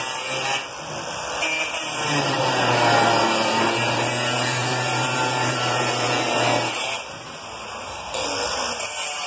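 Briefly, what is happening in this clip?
Angle grinder cutting into steel tube, its whine sagging and rising as the disc bites in and eases off.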